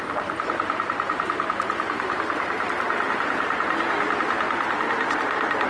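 Pedestrian crossing signal ticking rapidly: a high, regular tick several times a second, slowly growing louder. A fast tick like this is the Dutch tikker's signal that it is safe to cross. Low traffic noise lies underneath.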